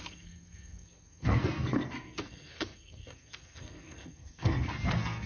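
Oil palm fresh fruit bunches thrown by hand into a steel dump-truck bed, landing with two heavy thuds about three seconds apart. A steady insect buzz runs underneath.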